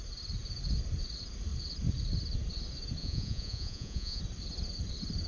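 Insects chirping in a steady, pulsing high trill, over a low, gusty rumble of wind on the microphone.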